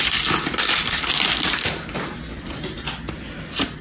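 Foil wrapper of a Pokémon booster pack crinkling and tearing as it is opened by hand: a run of crackles for about two seconds, then only faint handling sounds.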